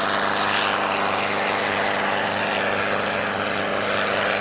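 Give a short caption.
A Hughes 300 light piston helicopter in flight: a steady engine drone under the noise of the main rotor blades.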